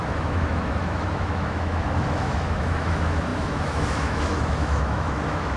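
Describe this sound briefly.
Car engine idling with a steady low hum.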